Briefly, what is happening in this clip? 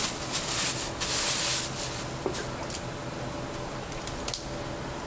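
A plastic bag rustling as it is handled and shaken open.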